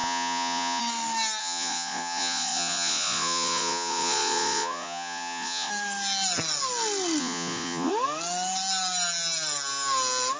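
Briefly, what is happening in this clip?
Hammer blows on the van's sheet-metal floor in short runs of four or five quick strikes.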